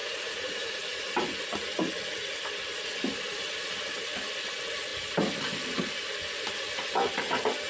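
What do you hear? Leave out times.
Tomatoes and onions frying in a metal pot over a wood fire, with a steady sizzle.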